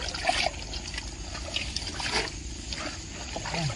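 Water splashing and sloshing in irregular bursts, loudest about half a second in and again around two and a half seconds, as a small wooden boat is pushed through thick water lilies.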